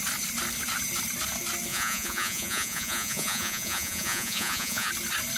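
Kitchen knife scraping the skin of a beef foot under a running tap: repeated short scrapes, about two or three a second, over the steady splash of water.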